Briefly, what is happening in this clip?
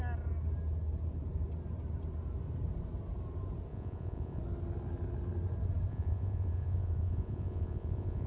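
Inside a moving car on a highway: a steady low drone of engine and tyre noise fills the cabin.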